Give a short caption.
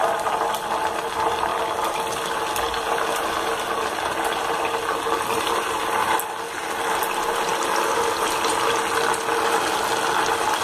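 Potato pieces deep-frying in hot oil in a kadai.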